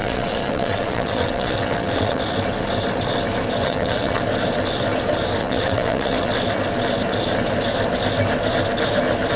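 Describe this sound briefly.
Drummond lathe running under power, its gear train and drive giving a steady mechanical whir while it turns a brass bar.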